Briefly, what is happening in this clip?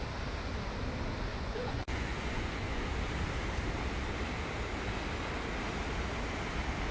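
Steady rush of the Kivach waterfall and the white-water rapids below it, an even wash of noise.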